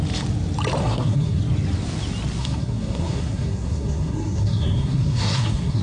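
Hooked common carp splashing at the water's surface in a few short bursts as it is played close in, over a steady low rumble. A high wavering whistle sounds briefly about three and a half seconds in.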